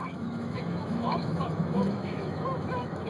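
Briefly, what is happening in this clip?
Short, soft calls scattered through the moment from a family of Canada geese and their goslings, over a low background hum.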